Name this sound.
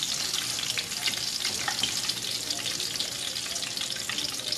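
frying oil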